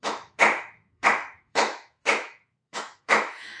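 Hands clapping a New Orleans rhythm that follows the phrasing of "How are you? I'm fine": seven sharp claps in an uneven pattern, with short gaps between them.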